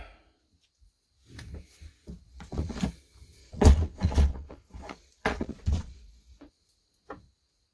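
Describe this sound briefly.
Husqvarna 240 chainsaw handled on a wooden workbench.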